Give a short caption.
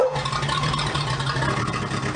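A boat's motor humming steadily.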